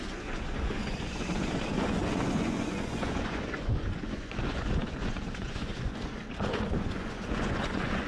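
Wind buffeting the microphone of a camera riding on a mountain bike, over the rolling noise of knobby tyres on a trail of dry leaves and dirt. A few sharp knocks from the bike hitting bumps: one about halfway through, another a second later, and two close together near the end.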